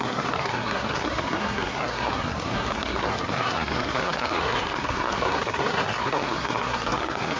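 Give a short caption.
Steady rain falling and pattering on surfaces.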